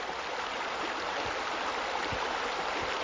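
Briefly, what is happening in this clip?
Steady running water, like a stream or trickling water feature, fading in from silence and growing louder.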